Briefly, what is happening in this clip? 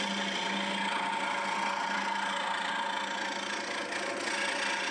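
A hand chisel scraping and cutting a spiral groove into a wooden lathe spindle. The cutting is continuous.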